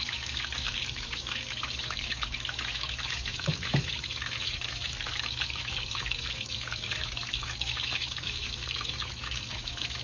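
Battered Dover sole fillets deep-frying in hot oil in a wok: steady sizzling and crackling, with one brief knock about three and a half seconds in.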